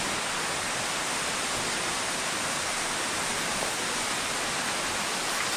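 Mountain stream and small waterfall cascading over bare rock slabs: a steady, even rush of water.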